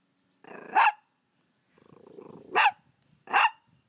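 Dachshund puppy barking three times, a low growl leading into each of the first two barks.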